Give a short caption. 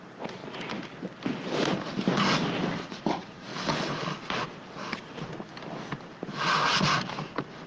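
Irregular clicks, taps and short rustling bursts of handling noise close to the microphone, spread unevenly through the stretch.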